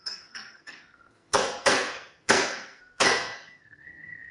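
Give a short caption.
Hammer blows and steel clanks from tools working on a truck's front leaf-spring mounting.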